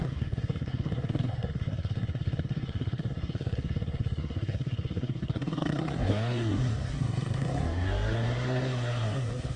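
Enduro motorcycle engine idling with a steady pulsing beat, then revved up and back down twice in the second half.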